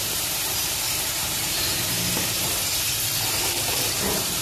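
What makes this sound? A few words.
deep frying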